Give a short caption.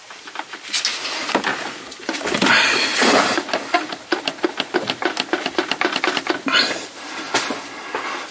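Rubber coolant hose being worked onto its metal pipe by hand and with a pry bar: irregular scraping, rubbing and clicking of rubber, metal and tool.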